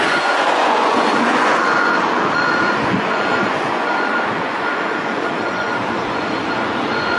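A vehicle's reversing alarm beeping steadily, a single high tone about one and a half times a second, over a steady rushing noise that swells briefly about a second in.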